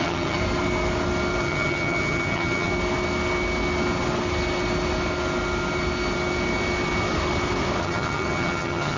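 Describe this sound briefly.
Helicopter heard from inside its cabin with the side door open: a steady low rotor throb under a constant high turbine whine.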